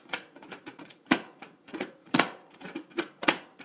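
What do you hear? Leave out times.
Crumb-removal door on the underside of a Toastmaster four-slot toaster being worked open by hand.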